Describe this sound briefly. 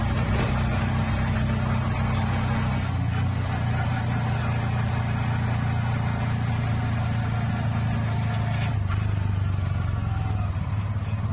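Bajaj RE three-wheeler's single-cylinder engine running steadily while driving, heard from inside the cab.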